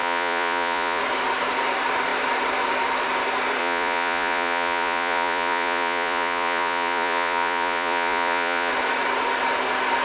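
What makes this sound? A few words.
hair dryer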